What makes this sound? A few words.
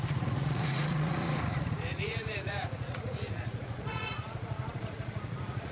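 motorcycle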